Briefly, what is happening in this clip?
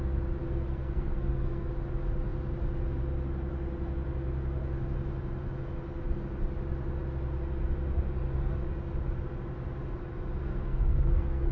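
Open car ferry's engines running with a steady drone and constant hum tones.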